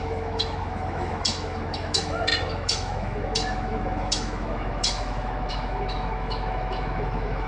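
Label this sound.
metal strikes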